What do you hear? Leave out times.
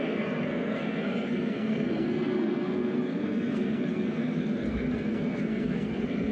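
Lionel O gauge model freight train running past on the layout track.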